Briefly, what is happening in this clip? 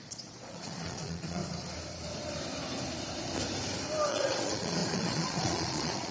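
Canal water sloshing and lapping.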